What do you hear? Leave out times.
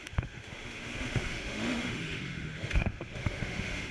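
Kawasaki motocross bike engine heard onboard while racing, its revs rising and falling with throttle and gear changes, with knocks and clatter from the bike over the rough track.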